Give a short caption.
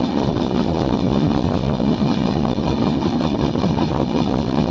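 Moving passenger train heard from an open coach doorway: wheels running steadily on the rails in a loud, continuous rumble.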